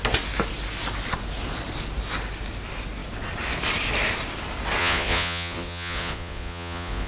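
Paper cards rustling and sliding as gloved hands peel the top card off a stack and lay it aside, once at the start and again about four seconds in, with a few soft ticks of card edges in between.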